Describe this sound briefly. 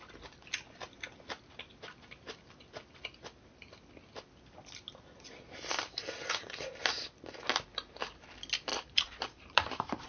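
A person eating close to the microphone: chewing and crunching with many small mouth clicks.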